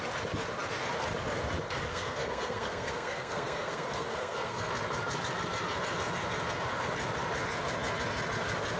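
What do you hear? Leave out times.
Single-cylinder diesel engine of a homemade farm truck (mobil grandong) running steadily with a fast, even knock as the loaded truck drives.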